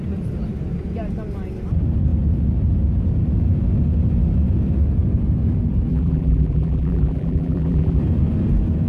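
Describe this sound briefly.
Passenger airliner's engines heard from inside the cabin, a steady hum while taxiing.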